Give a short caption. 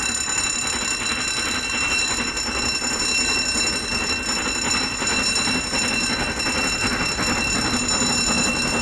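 Fowler 7F 2-8-0 steam locomotive No. 88 approaching up a gradient, working hard.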